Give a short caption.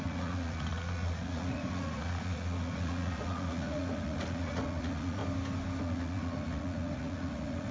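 Diesel engines of hydraulic crawler excavators running steadily, the pitch sagging and recovering now and then as the machines take load. Short knocks and cracks come through at times.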